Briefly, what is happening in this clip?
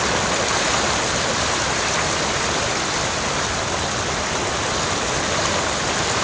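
Shallow creek running steadily over rocks among ice shelves.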